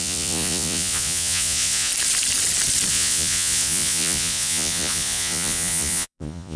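Walk-behind broadcast spreader scattering salt onto an icy sidewalk: a steady, grainy hiss with fine ticks of salt striking the ice. It cuts off abruptly about five and a half seconds in.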